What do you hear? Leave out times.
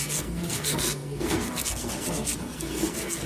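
Hand nail file rasping back and forth across the tips of long acrylic stiletto nails in quick, even strokes, rounding off the sharp points so they won't hurt the wearer.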